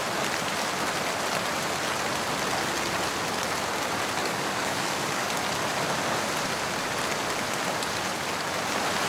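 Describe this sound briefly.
Steady rain falling on a wet tiled porch floor: a dense, even patter of drops splashing on the tiles.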